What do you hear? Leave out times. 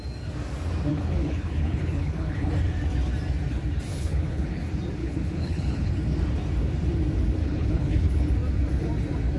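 Freight cars rolling slowly past at close range.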